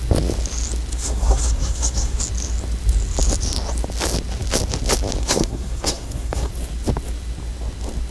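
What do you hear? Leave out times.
Fingertips rubbing, pressing and squeezing the silicone ear of a binaural microphone, heard right at the mic as dense, irregular scratchy crackles and soft taps over a steady low rumble.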